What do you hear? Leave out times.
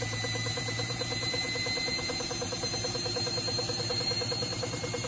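Baumatic washer dryer spinning a load of rags: a steady motor hum and cabinet vibration.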